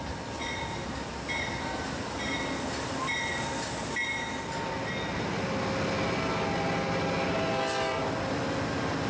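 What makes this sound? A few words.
train horn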